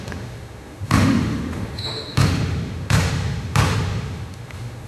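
Basketball bouncing on a gym floor, four sharp bounces echoing in the hall. There is a brief high squeak just before the second bounce.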